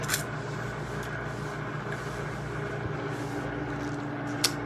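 Microwave oven running with a steady hum, a short time before its cycle ends. Two brief sharp clicks, one shortly after the start and one near the end.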